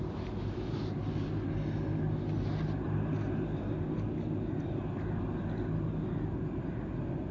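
A steady low mechanical drone, like an engine running at a distance, unbroken throughout; no francolin call stands out above it.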